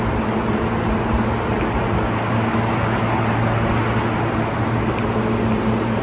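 A steady mechanical drone with a low, even hum underneath.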